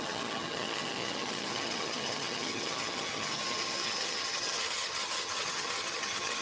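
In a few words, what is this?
bandsaw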